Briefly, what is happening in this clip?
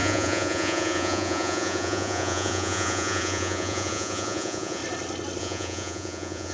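Steady running noise of a diesel train heard from aboard while it is under way.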